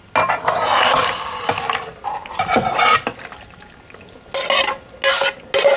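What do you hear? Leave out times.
Utensil scraping and knocking inside a metal camp pot as creamy pasta is emptied into a shallow pan.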